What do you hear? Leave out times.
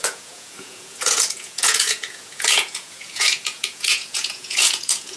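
Black-throated monitor lizard biting down on a crocodile egg held in its jaws.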